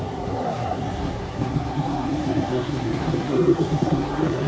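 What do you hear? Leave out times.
E231 series 0 electric commuter train pulling away and picking up speed, its inverter-driven traction motors giving several whines that rise in pitch in steps over a growing rumble and clatter of wheels on the rails.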